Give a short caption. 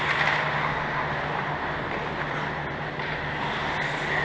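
Ice hockey play: skate blades scraping and carving on rink ice.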